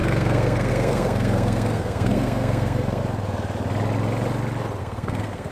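A Bashan 250 quad's engine pulls away from idle under throttle, with the tyres crunching on gravel. It fades as the quad rides off.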